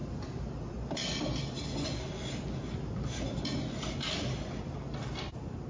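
Tumblers being handled and set down on a kitchen shelf or counter: one sharp knock about a second in, then a few lighter taps and clinks.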